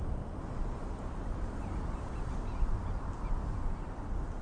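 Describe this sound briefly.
Steady low rush of wind and sea water.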